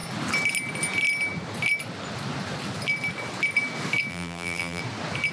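A small metal bell ringing a clear high note, struck again roughly every half second in time with walking steps, over a steady rush of wind.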